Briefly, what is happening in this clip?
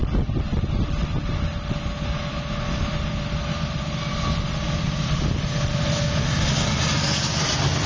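Union Pacific freight train's diesel locomotives approaching and passing close by.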